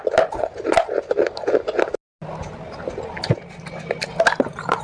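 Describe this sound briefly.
Close-up biting and chewing of soaked clay pot: a dense run of quick, crisp crunches.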